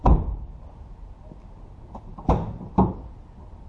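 Chevrolet Silverado pickup tailgate swung shut, its latch catching with a clunk just after the start, followed by two more knocks on the tailgate about half a second apart.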